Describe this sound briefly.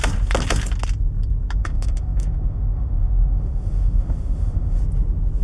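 Steady low road rumble inside a moving car's cabin.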